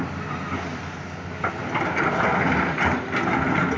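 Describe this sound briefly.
Hydraulic excavator's diesel engine running steadily under load while its bucket digs into and drops broken rock.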